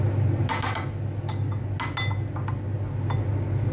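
Metal teaspoon stirring and clinking against a ceramic bowl, mixing a thick spice-and-oil paste. There is a quick cluster of clinks under a second in and two sharper clinks around two seconds in, over a steady low hum.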